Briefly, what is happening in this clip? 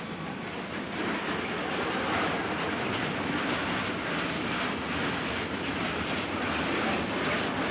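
Freight train of covered goods wagons rolling past close by.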